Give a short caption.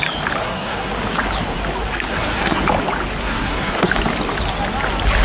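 Double-bladed paddle working the water beside an inflatable packraft on a calm river.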